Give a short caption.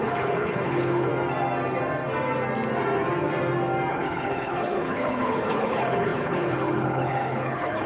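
A ring of twelve church bells rung in changes, heard from the ringing chamber below: an unbroken stream of bell strokes in rows that fall in pitch from the highest bell to the lowest, over and over.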